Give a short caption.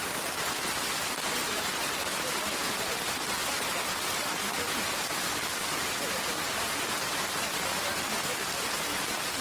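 Steady rain falling: a continuous even hiss with faint scattered drop ticks.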